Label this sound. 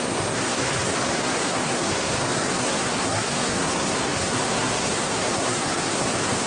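water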